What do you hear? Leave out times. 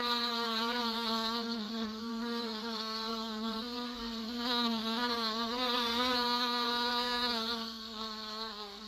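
Honey bee buzzing in flight: a loud, pitched hum that wavers up and down, cut into several stretches by brief silences.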